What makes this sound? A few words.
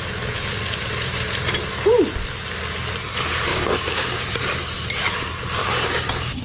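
frying food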